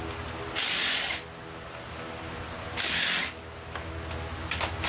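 Handheld cordless power driver spinning in three short bursts, about two seconds apart, as it backs bolts out of an engine being torn down. A few small clicks come just before the last burst.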